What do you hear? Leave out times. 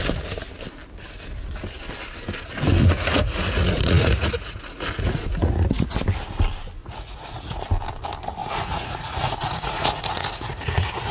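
Leather gear-lever boot being handled and worked down over the gear lever, crinkling and rubbing, with scattered small clicks.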